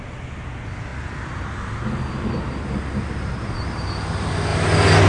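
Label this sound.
highway traffic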